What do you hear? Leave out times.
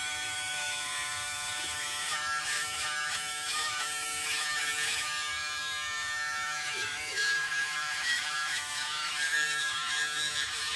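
Braun Series 7 360 Flex electric foil shaver running steadily, a continuous buzz that changes tone now and then as the head is moved over a face lathered with shaving gel in a wet shave.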